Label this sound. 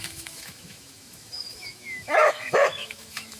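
dog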